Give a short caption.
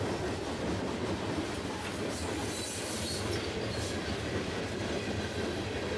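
Freight train of loaded tank cars rolling steadily past at close range: a continuous rumble of steel wheels on rail with clickety-clack over the rail joints. A couple of brief high screeches rise over it.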